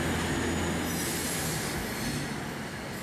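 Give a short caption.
V/Line VLocity diesel multiple unit moving through the station.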